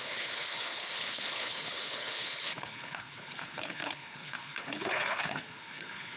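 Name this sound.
frying food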